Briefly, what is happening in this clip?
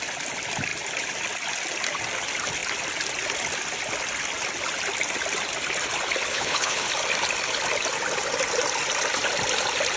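Small mountain stream of water running down a wet rock face and trickling among stones: a steady rush that slowly grows louder.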